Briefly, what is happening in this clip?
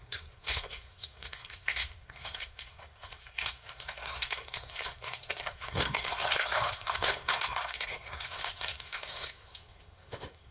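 A Pokémon card booster pack wrapper being torn open and crinkled.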